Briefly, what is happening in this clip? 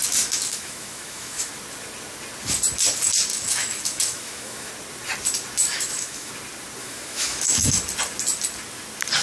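A West Highland white terrier and a bulldog play-fighting: collar tags jingling in bursts and short dog vocalisations.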